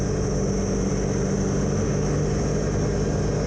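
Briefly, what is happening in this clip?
Pitts biplane's piston engine and propeller running steadily at high power, heard from a camera on the aircraft with wind rush.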